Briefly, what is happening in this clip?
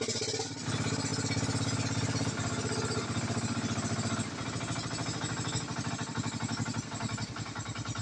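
Engine of a small motorized outrigger boat running steadily under way.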